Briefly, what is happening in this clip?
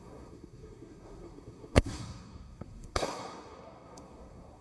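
Aerial firework shells bursting.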